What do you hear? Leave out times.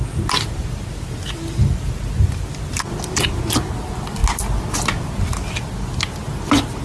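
Clear jelly slime filled with beads being squeezed and kneaded by fingers, giving irregular sharp pops and clicks.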